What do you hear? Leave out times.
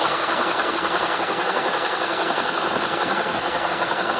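Kubota ARN460 combine running steadily at working speed while its unloading auger pours threshed rice grain into a wooden truck box: a loud, unbroken machine drone mixed with the rushing hiss of falling grain.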